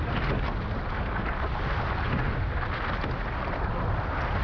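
Heavy wind buffeting the microphone over a steady rush of water, aboard a Nacra 15 sailing catamaran under way.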